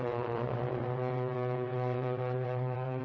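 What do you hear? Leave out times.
Biplane's piston engine droning in flight.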